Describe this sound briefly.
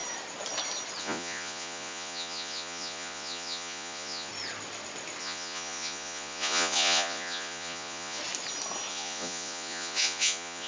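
Metal skimmers clinking against an iron kadai and steel bowls while pithas deep-fry in hot oil with a faint steady sizzle.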